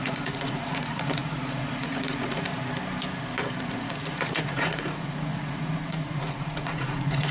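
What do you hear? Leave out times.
Small plastic clicks, taps and rattles from a Nikon SB-800 Speedlight's casing and internal parts being handled and worked apart by hand, with a low steady hum underneath.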